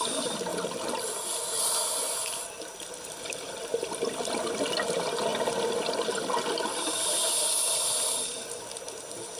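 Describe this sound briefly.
Scuba diver breathing through a regulator underwater: a short hiss on each inhale.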